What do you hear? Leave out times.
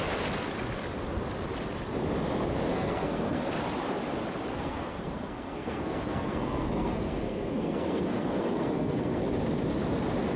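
Waves breaking and washing in foaming surf, with wind buffeting the microphone.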